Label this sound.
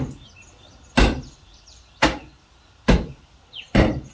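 machete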